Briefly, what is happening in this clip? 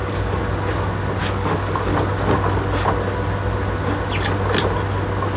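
Kitchen knife scraping and slitting packing tape on a cardboard shipping box: scattered scratches and small clicks.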